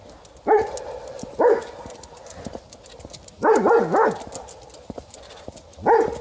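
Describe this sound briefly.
A White Swiss Shepherd barking out of sight.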